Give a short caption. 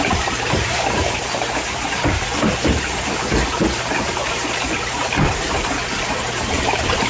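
Aquarium water trickling and splashing steadily, over a steady low hum, with a dozen or so short knocks and splashes scattered through.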